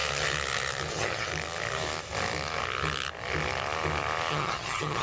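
Several dirt bike engines running together, their pitch wavering up and down as the riders rev and let off.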